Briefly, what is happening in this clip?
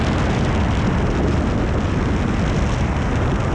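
Skydiving freefall wind on the camera's microphone: a loud, steady roar of rushing air.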